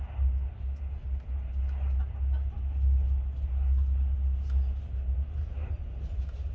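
Steady low rumble of a Class 43 HST train on the move, heard from inside the train: the running noise of the wheels on the rails and the body of the train.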